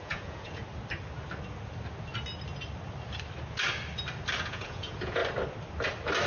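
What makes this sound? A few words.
knocks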